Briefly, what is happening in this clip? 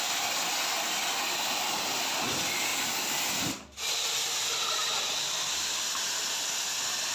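Fine jet of water from a Mollar HPW500 pressure washer's Tassco nozzle hissing steadily as it sprays across an air-conditioner's finned coil.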